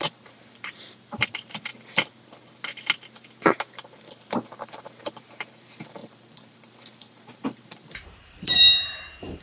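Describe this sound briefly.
Small clicks and taps of metal and plastic parts handled while reassembling a Byrna HD air pistol's trigger group, played fast-forward.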